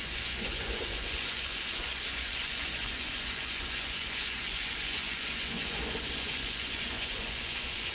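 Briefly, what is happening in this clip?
Simulated thunderstorm.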